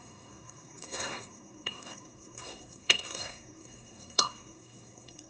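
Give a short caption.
Wooden spoon scraping and knocking against a stone molcajete and a ceramic serving dish as thick mashed guacamole is scooped out.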